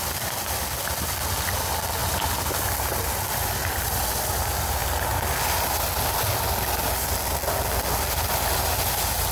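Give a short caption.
Burger frying in a frying pan.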